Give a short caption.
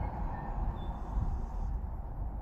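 Steady rushing outdoor noise.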